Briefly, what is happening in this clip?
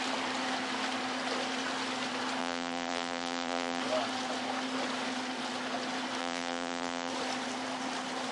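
Boat engine running at a steady low speed, a constant hum over a steady wash of water along the hull.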